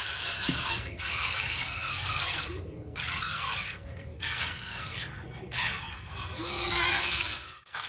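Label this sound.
RC car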